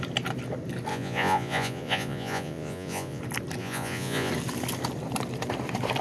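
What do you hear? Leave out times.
Dog eating wet chicken-and-rice mush from a bowl: steady wet chewing and smacking with many irregular clicks and crunches.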